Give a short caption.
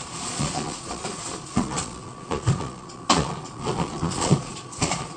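Kitchenware clattering and knocking now and then.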